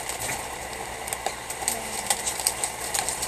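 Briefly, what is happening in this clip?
Small plastic Lego bricks clicking and rattling as pieces are handled and pressed onto a model.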